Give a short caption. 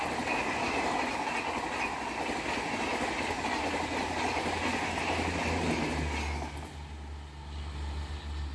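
ALCo WDM-3D diesel locomotive's horn sounding two long blasts.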